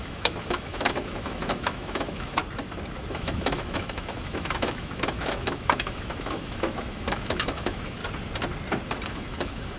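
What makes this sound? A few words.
rain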